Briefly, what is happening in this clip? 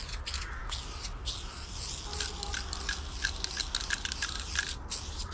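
Aerosol spray paint can hissing in long and short bursts, broken by brief pauses, as paint is sprayed onto a wall.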